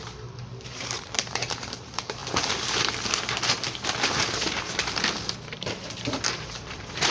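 Newspaper sheets rustling and crinkling as they are handled, flipped and folded. The rustling is loudest from about two seconds in and again near the end.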